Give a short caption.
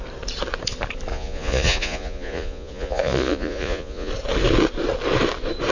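Biting and chewing a block of powdery ice coated in matcha powder: a dense run of crisp crunches and crackles close to the mouth.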